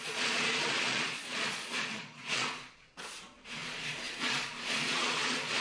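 Steel plastering trowel scraping wet plaster across the wall and off a hawk, in repeated rasping strokes with a brief pause a little past halfway.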